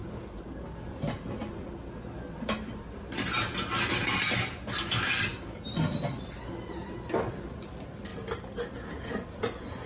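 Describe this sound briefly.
Kitchen utensils clinking, knocking and scraping against containers as baking powder is measured out by the tablespoon.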